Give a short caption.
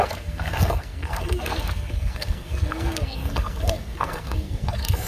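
Shallow muddy water sloshing and splashing in irregular small bursts as a child wades through it barefoot and handles a live carp, over a steady low rumble.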